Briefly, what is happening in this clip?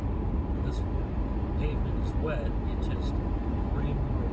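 A Ford Crown Victoria's 4.6-litre V8, heard from inside the cabin, pulls away from a stop.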